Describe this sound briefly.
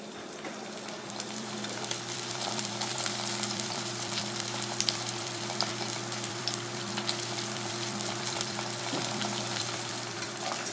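Flour-dredged red sea bream fillet sizzling in hot oil in a small iron pan.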